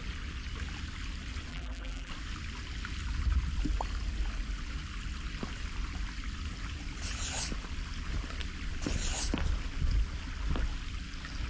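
Shallow creek water trickling over sandstone ledges, with a steady low rumble on the microphone. Two short scuffing noises come in the second half.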